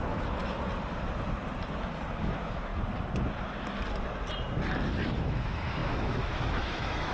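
Wind rumbling and buffeting on the microphone over the steady noise of road traffic passing on a bridge.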